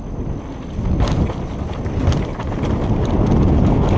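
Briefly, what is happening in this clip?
Wind rushing over a helmet-mounted camera's microphone as a mountain bike descends a dirt and gravel trail, with tyre noise and scattered clacks and rattles from the bike.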